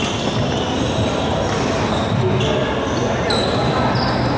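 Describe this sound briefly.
Badminton rally in a large indoor hall: sharp racket strikes on the shuttlecock and short high squeaks of court shoes on the wooden floor, over a background murmur of voices.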